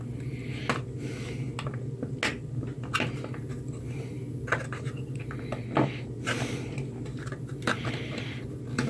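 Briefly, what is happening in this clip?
Clear acrylic panels of a clock kit enclosure being pressed and snapped into place by hand: irregular sharp plastic clicks and short scrapes.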